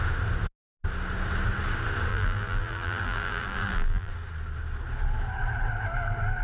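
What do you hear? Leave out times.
BMW E36 Compact's 2.8-litre straight-six engine driven hard on a race track, rising in pitch again and again as it accelerates and dropping back for corners, with tyres squealing through the bends.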